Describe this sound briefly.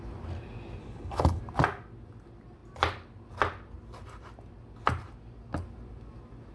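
Kitchen knife chopping tomatoes on a wooden cutting board: irregular sharp knocks of the blade striking the board, some in quick pairs and short flurries, with pauses between.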